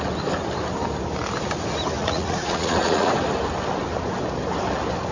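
Wind on the microphone over small waves washing against the shore rocks, a steady noise with many small ticks through it.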